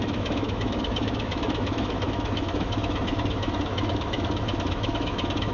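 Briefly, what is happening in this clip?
British Rail Class 25 diesel locomotive's Sulzer six-cylinder engine running with a steady, pulsing low throb as the locomotive draws slowly past.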